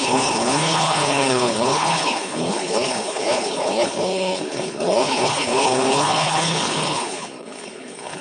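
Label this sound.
chainsaw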